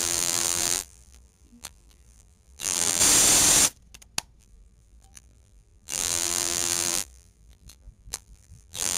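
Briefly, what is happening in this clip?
Power drill with a 1/16-inch bit drilling small holes through a thin wooden fingerboard deck.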